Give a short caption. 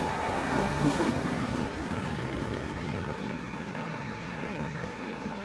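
Electric motor and propeller of a Firebird Delta Ray RC plane heard from a camera on board: a steady whine that shifts in pitch as the throttle changes, over wind rushing past the microphone.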